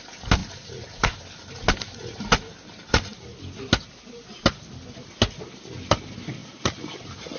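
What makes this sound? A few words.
rooster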